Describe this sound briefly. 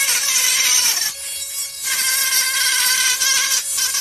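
Dremel-type rotary tool sanding rust and corrosion off a PlayStation 4's sheet-metal heatsink: a steady high whine with grinding hiss.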